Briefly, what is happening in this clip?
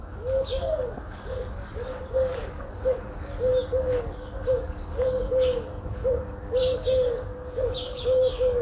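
Birds at dawn: small birds chirping throughout.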